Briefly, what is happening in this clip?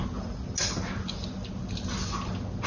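Dried rosemary leaves being shaken from a glass shaker jar.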